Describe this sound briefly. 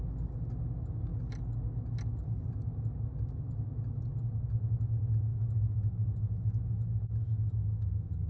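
Steady low rumble of a car's engine and tyres on the road, heard from inside the cabin while driving, with a few light clicks and rattles.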